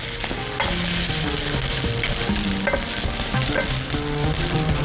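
Breaded chicken pieces and zucchini sizzling in hot oil in a non-stick frying pan, stirred with a wooden spatula that scrapes and clicks against the pan every so often.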